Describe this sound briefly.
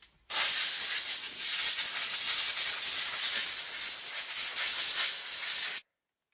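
Scattered light clicks and knocks of tools and parts being handled.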